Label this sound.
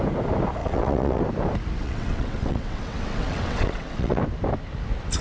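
traffic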